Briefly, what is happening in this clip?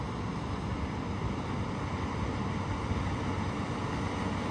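A steady engine drone with a low hum, unchanging throughout.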